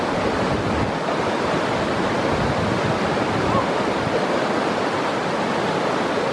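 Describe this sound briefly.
Whitewater river rapids rushing over boulders, a steady, unbroken roar of water.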